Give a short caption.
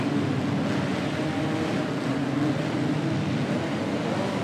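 Many demolition-derby compact cars' engines running and revving at once, a loud, continuous din whose pitch keeps rising and falling as the drivers rev.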